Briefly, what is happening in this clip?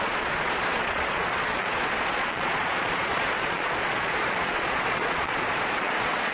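A crowd applauding.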